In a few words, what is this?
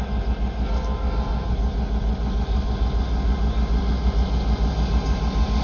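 diesel locomotive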